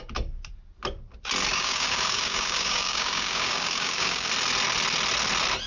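A few short knocks, then a cordless impact wrench hammering steadily for about four seconds on a Ford Transit's rear wheel hub nut, undoing it. The wrench cuts off suddenly near the end.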